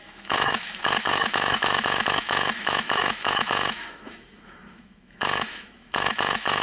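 Polarstar Fusion Engine HPA airsoft M4 firing, a fast string of shots about five a second for some three seconds, then a short group of about four more shots near the end.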